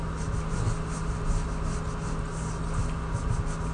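Pencil strokes scratching lightly on drawing paper in short, irregular passes, over a faint steady low hum.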